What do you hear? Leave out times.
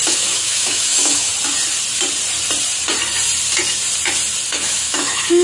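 Garlic, onion and tomato sautéing in a stainless steel pan over a gas flame: a steady frying sizzle.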